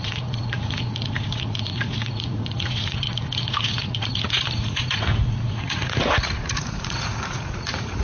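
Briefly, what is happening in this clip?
Irregular small crackles and rustles of handling noise over a steady low hum.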